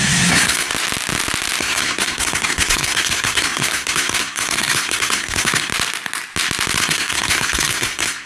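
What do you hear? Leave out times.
Phantom Fireworks Fracture Fountain, a ground fountain firework, burning.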